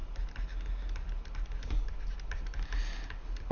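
Stylus tapping and scratching on a tablet screen during handwriting: an irregular string of light clicks over a low steady hum.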